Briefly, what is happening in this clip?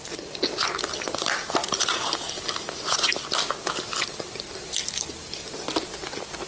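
Close-miked eating: a person biting and chewing food, with irregular sharp crunchy clicks throughout.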